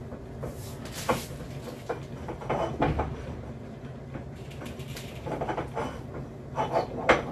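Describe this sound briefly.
Glass oil dispenser bottles being wiped down and handled on a countertop: scattered knocks and clinks of glass.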